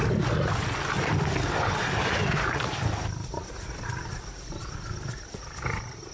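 Several lions growling as they fight over a kill. The sound is loud and dense for the first three seconds, then drops to quieter, scattered growls.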